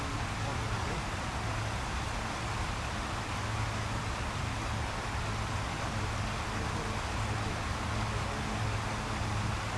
Pec pod Sněžkou, Czechia, under funicular
map is older so there's still no funicular to the top of Snezka mountain